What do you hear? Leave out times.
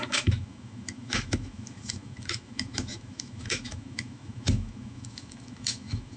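Clicks and taps from a Samsung A32 smartphone's plastic frame and small parts being handled during disassembly.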